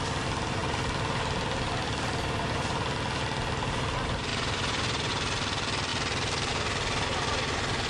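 Fishing boat's engine running steadily with a dense wash of noise over it.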